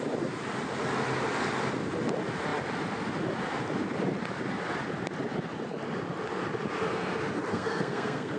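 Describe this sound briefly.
Steady wind buffeting the microphone over the rush of waves and wake water, an even rushing noise with no distinct events.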